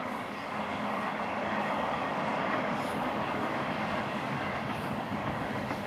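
Double-stack intermodal well cars loaded with shipping containers rolling past: a steady, loud rushing rumble of steel wheels on rail.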